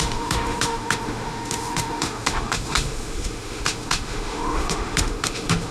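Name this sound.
knocking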